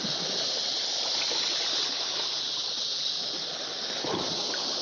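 Steady high-pitched hiss of outdoor background noise, with one short low sound about four seconds in.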